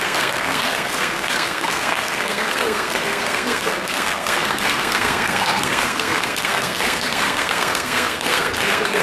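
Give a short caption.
Theatre audience applauding steadily, many hands clapping at once.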